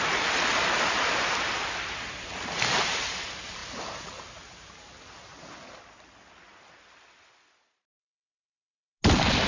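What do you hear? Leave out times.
Gentle surf washing up a sandy beach, swelling and drawing back several times before fading out.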